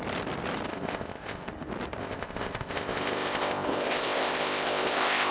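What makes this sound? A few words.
wind noise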